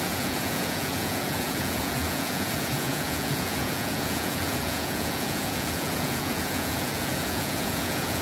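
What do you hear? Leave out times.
Steady rush of water from a waterfall and mountain stream.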